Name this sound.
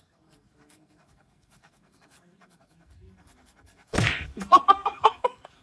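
scuffle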